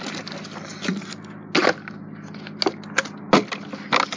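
A plastic water bottle being flipped and landing on a hard surface: several sharp knocks and clatters, the loudest about two seconds in and twice more near the end.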